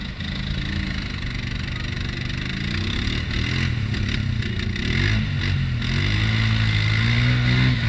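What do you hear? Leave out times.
Four-wheeler (ATV) engine revving hard as it churns through a mud hole.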